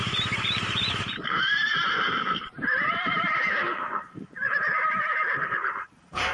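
A large flock of ducklings peeping, then, after a cut, a horse neighing three times in a row. A flock of hens clucking begins near the end.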